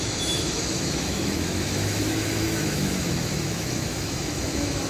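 Steady low rumbling outdoor background noise. A faint engine hum comes in about two seconds in and fades by about three and a half seconds.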